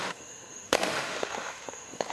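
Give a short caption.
Aerial fireworks bursting.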